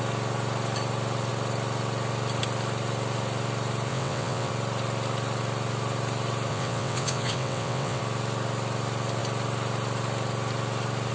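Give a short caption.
Small engine driving a water pump, running steadily to force water down the drill pipe of a hand-turned bored well.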